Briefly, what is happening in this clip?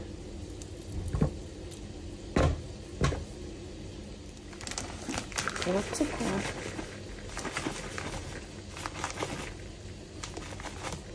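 A few sharp knocks as chunks of margarine are cut off with a serrated knife and dropped into a mixing bowl.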